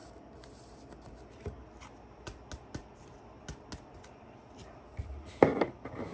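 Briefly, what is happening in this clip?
A rigid clear plastic trading-card toploader being handled and a card slid into it: scattered light clicks and scrapes of plastic.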